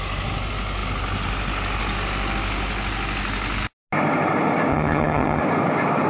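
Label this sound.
tractor engine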